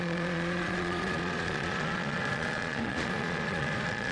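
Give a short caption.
Suzuki Hayabusa inline-four motorcycle engine in a race car, running hard at high revs: its pitch climbs through each gear and drops at every upshift.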